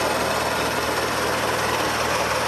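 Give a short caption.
Electric spice-grinding mill running loudly and steadily while grinding dried red chillies: a steady low motor hum under a dense grinding rush.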